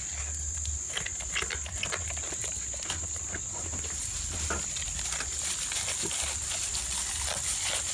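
Goats munching and tearing fresh awar-awar (Ficus septica) leaves close to the microphone: irregular crunching, leaf rustling and sharp chewing clicks.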